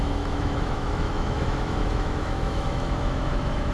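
Bajaj Pulsar RS200's single-cylinder engine running at a steady cruising speed, its even note half buried under heavy wind rush and buffeting on the microphone.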